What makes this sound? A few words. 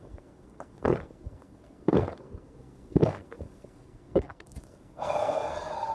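gulping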